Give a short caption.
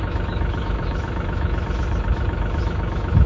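Diesel engine of a construction machine idling steadily.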